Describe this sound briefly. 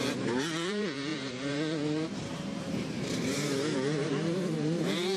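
Motocross bike engines revving hard, rising and falling in pitch as riders throttle up, shift and back off over a jump and through a turn.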